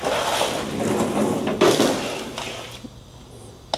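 Scraping, rustling handling noise lasting about two and a half seconds, with one sharp knock near the middle and a faint click near the end, as the front fork's pinch bolts are snugged up by hand.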